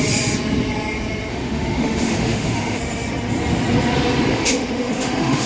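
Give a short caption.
Southeastern Class 465 Networker electric multiple unit moving along the platform: a steady rumble of wheels on rails with a whine from the traction motors, broken by several short, high screeches.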